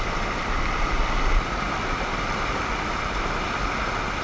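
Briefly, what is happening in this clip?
Steady rush of a fast, rocky river running through broken white water.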